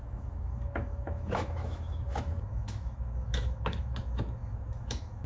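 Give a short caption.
Small wrench loosening car battery terminal clamps: scattered light metallic clicks and taps.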